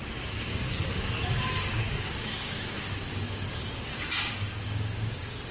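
Steady low rumble of street traffic, with a brief noisy burst about four seconds in.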